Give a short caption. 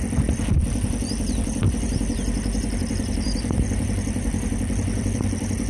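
Outdoor dusk ambience: a steady high-pitched drone with a faster pulsing layer beneath it, over a low steady hum.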